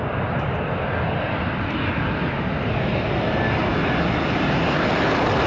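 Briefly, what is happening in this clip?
Jet engines of a Ryanair Boeing 737 on final approach, passing low.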